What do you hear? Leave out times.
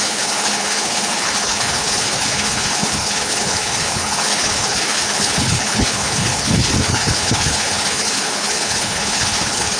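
Electric-motor grain auger running steadily, with a steady hum under the rushing hiss of grain moving through the tube and pouring out.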